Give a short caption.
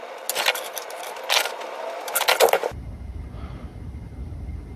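Irregular light clicks, taps and scrapes of a hobby knife, thin wire and a small circuit board being handled on a paper-covered bench, some sharper and louder than others.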